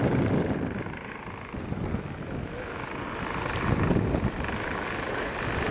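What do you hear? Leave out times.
Wind buffeting the microphone over the rush and splash of water along the hull of a sailboat under way.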